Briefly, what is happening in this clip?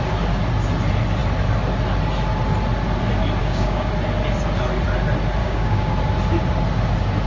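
Interior of a Sydney Trains Tangara electric train carriage: steady rumble of the car running, with a steady whine held for most of the time.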